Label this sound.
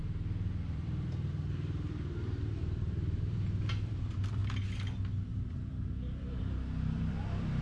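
vehicle engine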